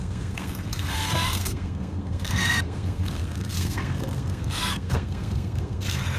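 Small plastic and metal RC-car axle parts and hand tools handled over a paper instruction sheet: a series of short rustling, clicking bursts about a second apart, the loudest with a brief metallic ring.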